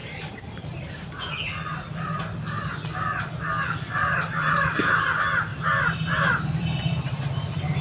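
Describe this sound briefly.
Crows cawing in the background.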